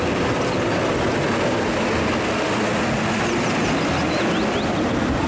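Loud road traffic: a Hino diesel fuel tanker truck driving past close by on a highway, its engine rumble and tyre noise steady, with other vehicles around it.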